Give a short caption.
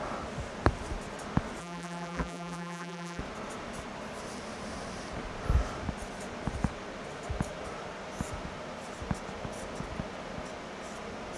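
Dry-erase marker writing on a whiteboard: faint, intermittent squeaks and taps of the marker tip against the board, coming in scattered short strokes.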